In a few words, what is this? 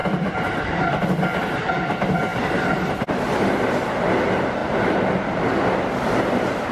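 train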